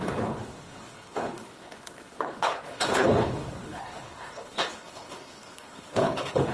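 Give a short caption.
A Rotax 582 engine being slid and shifted on a pickup's tailgate: a string of irregular scrapes and knocks.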